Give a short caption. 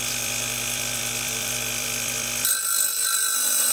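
Lapidary trim saw's diamond blade cutting through a slab of Indonesian petrified palm: a steady, loud grinding whine with a high hiss.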